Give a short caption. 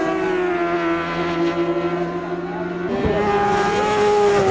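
Superbike racing motorcycles' engines at speed, one bike after another, the engine pitch gliding up and down through the gears and shifting again with each new bike.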